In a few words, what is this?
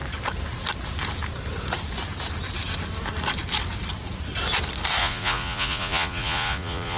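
cooking sizzle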